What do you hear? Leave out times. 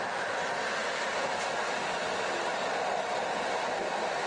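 A passenger train running over the rails, heard from inside the rear end of its last coach: a steady rushing rolling noise with no distinct clicking rhythm.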